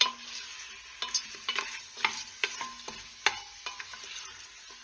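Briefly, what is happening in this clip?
Bone-in meat sizzling as it sears in oil in a stainless steel pressure-cooker pot.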